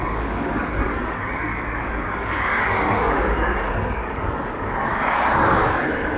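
Small waves washing onto the sand: two swells of rushing noise about three seconds apart, over a steady low rumble.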